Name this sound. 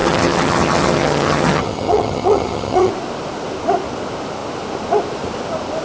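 stream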